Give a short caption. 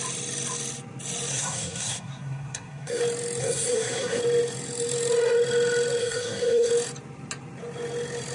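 Wood lathe running with a steady hum while a turning tool cuts a tenon into the base of a spinning California pepper wood blank.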